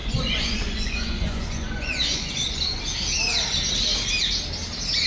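A number of birds chirping and calling together: many short, high, downward-sliding chirps overlapping, growing busier about one and a half seconds in.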